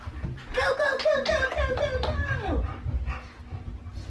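A dog whining excitedly in a string of short rising-and-falling cries lasting about two seconds, as it is called to go out to potty.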